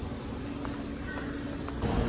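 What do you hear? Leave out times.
Street noise.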